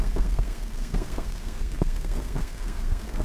sonopoetic path, Maribor, Slovenia - walking poem
snow, walk, spoken words, soreness and redness